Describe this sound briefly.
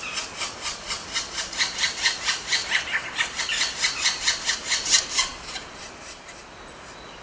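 Black woodpeckers at their nest hole in a beech trunk.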